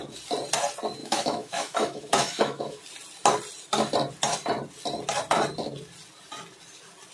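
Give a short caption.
A metal spatula scrapes and knocks against the pan while stir-frying sliced bitter gourd and onions.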